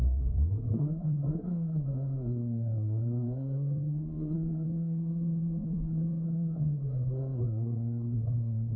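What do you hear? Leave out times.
Rally car engine heard from inside the cabin, its revs rising and falling as the car rolls along slowly.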